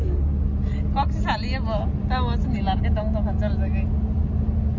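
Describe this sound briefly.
People talking over a steady low rumble, like a vehicle in motion heard from inside.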